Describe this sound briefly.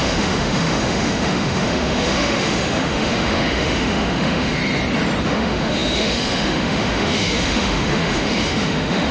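R68 subway train pulling out of an underground station, its cars rolling past with a steady loud rumble of steel wheels on rail and short high wheel squeals now and then.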